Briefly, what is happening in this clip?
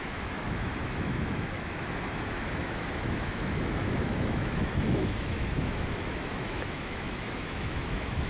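Loud, steady roar of the Devil's Throat cascade at Iguaçu Falls, a huge mass of water plunging into its gorge, with deeper rumbling swells a few times.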